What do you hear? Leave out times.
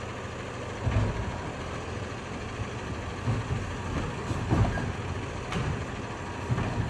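Automated side-loader garbage truck's diesel engine running with scattered knocks.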